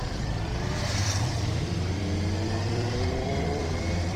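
Kawasaki motorcycle engine accelerating hard, its pitch climbing for about two seconds and then dropping at a gear change, over wind and road noise.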